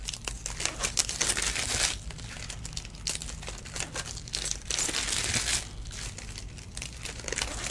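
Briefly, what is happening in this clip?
Trading card packs being opened and sorted by hand.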